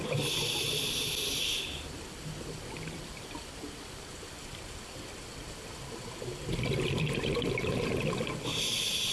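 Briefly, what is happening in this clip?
A scuba diver breathing through a regulator underwater.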